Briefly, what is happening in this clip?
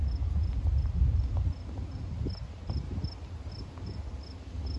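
Ram pickup truck's engine running as it creeps along a dirt trail, a low rumble that grows louder as it comes closer. Over it an insect chirps steadily.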